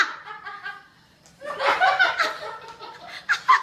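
People laughing in three bursts, at the start, around the middle and near the end.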